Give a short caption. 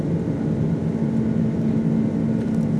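Airbus A330 jet engines spooling up to takeoff thrust, heard from inside the cabin during the takeoff roll.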